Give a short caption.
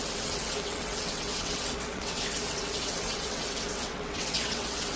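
Kitchen sink faucet running steadily, the water splashing over peeled hard-boiled eggs as they are rinsed of leftover bits of shell.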